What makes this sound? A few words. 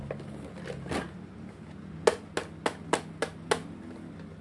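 plastic tapping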